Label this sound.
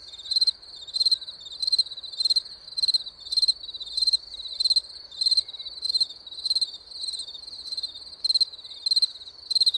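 cricket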